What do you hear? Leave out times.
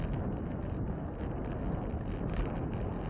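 Wind buffeting the microphone of a camera riding on a moving bicycle, over steady low road and tyre rumble.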